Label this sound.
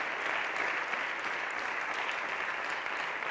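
applause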